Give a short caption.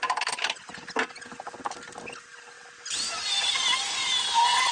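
Electric power tool working steel engine-bed parts: it runs and bites into the metal, its pitch dipping and recovering under load.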